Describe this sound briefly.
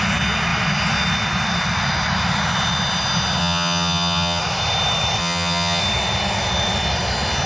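Cessna Citation CJ3's twin Williams FJ44 turbofans running.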